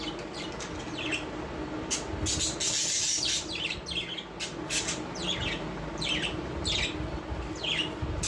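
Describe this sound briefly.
Small caged parrots chirping in many short, sharp calls.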